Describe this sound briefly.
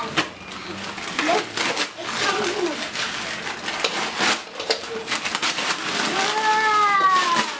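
Brown paper and plastic wrapping crinkling, rustling and tearing as a cardboard parcel is unwrapped by hand.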